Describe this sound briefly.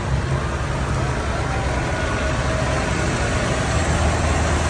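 Diesel engines of farm tractors and a Volvo FH lorry running as they drive slowly past one after another, a steady low engine hum.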